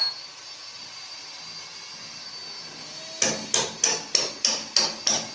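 A single sharp knock, then a hammer striking hard in a quick, even series of about three blows a second.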